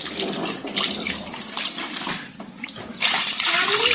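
Water poured from a plastic basin splashing and running over a stone metate and its hand stone as they are rinsed, louder from about three seconds in.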